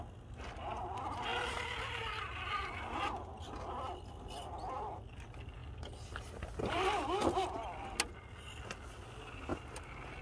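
Axial SCX10 RC rock crawler's small electric motor and geared drivetrain whining in spurts, its pitch rising and falling with the throttle as it crawls over rock. A single sharp click about seven and a half seconds in.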